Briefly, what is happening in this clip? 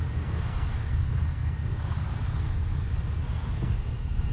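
Wind buffeting the action camera's microphone: a loud, steady low rumble.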